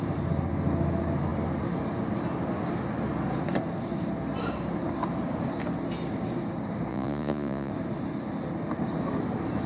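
Backyard ambience: a steady low background rumble with faint, scattered high bird chirps over it.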